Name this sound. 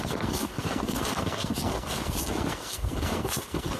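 footsteps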